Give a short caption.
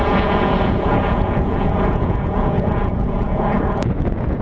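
Liquid-fuel rocket engine burning kerosene and liquid oxygen, a loud rushing roar at liftoff.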